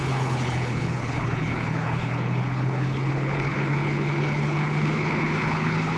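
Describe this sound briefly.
An SK Modified's carbureted V8 race engine heard from on board.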